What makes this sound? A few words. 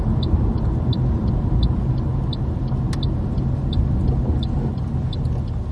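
turn signal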